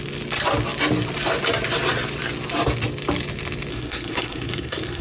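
Egg frying in melted butter in a nonstick pan: a soft, steady sizzle and crackle, with a few sharp clicks about four to four and a half seconds in.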